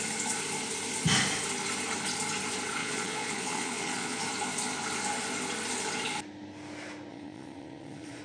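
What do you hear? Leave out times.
Shower water running in a steady rush.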